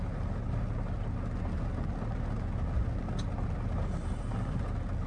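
Steady low rumble and hiss heard inside a parked SUV's cabin in heavy rain, with two faint ticks, one midway and one near the end.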